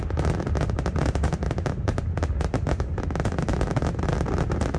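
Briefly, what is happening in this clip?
Aerial firework shells bursting in a rapid, unbroken barrage, one bang after another with no pause.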